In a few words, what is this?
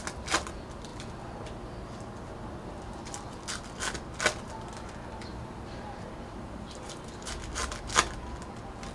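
card pack wrapper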